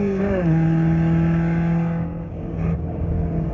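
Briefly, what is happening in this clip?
Honda four-cylinder engine breathing through a PLM V2 megaphone header and open downpipe, heard from inside the cabin as the car does a full-throttle pull.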